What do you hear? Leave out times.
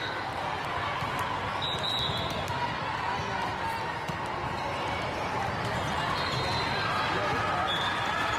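Volleyball being struck and bouncing in a rally, with sharp hits scattered through a steady din of crowd chatter and player voices echoing in a large indoor hall.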